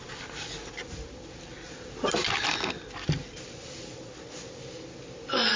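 Handling noise as a phone camera is moved and set down: rustling and a few knocks over a steady low hum, with a brief voice sound near the end.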